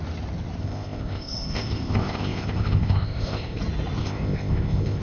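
A child's bicycle rolling along, its freewheel ticking and parts rattling over a low rumble; the ticking starts about one and a half seconds in.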